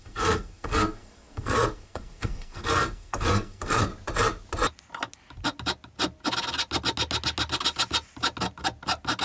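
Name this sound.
sawing and filing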